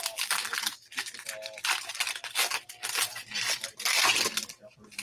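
A foil trading-card pack torn open by hand and its wrapper crinkled, in a run of ripping and crackling bursts, the loudest about four seconds in.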